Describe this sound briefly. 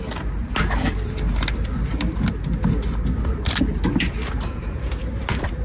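Side cutters snipping off the ties that hold the rocker shaft springs compressed on a Land Rover 2.25 petrol engine: a series of irregular sharp snips and small metallic clicks, about ten loud ones spread out.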